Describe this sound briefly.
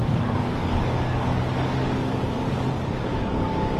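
Breaking surf and wind on the microphone as outboard-powered boats run through rough waves.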